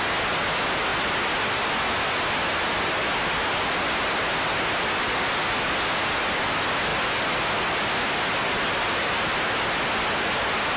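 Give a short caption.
Loud, steady hiss of static that does not change.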